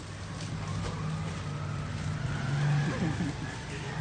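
A steady low hum, with people's voices faintly in the background.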